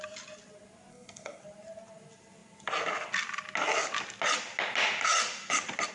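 A knife blade scraping chopped spring onion and celery leaves off a plastic cutting board into a frying pan. It comes as a quick run of short scraping strokes that start about two and a half seconds in.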